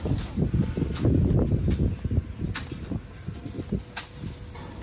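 Sugarcane stalks being thrown onto a load in a truck's cargo bed: a run of irregular knocks and clatter, heaviest in the first two and a half seconds, with sharp cracks about once a second.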